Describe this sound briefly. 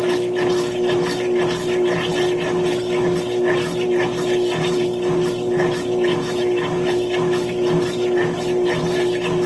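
Hotpoint HTW240ASKWS top-load washer in its final high-speed spin after the rinse: a steady motor hum with one constant tone.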